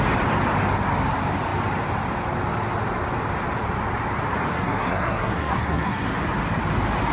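Steady traffic noise from cars on a busy road.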